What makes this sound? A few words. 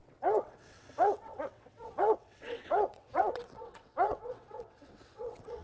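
dog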